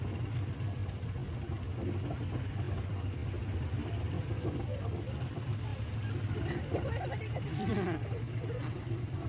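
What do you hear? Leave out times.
A vehicle engine running steadily with a low drone while on the move.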